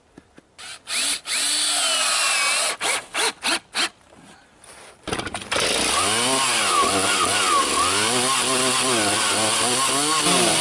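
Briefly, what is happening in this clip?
Stihl chainsaw in a small chainsaw mill, ripping lengthwise down an upright black cherry log.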